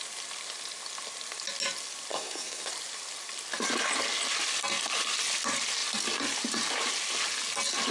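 Pork pieces sizzling in hot oil in a multicooker bowl on its frying setting, with a few light clicks. From about four seconds in it gets louder, with quick clacking and scraping as the meat is stirred with a plastic ladle.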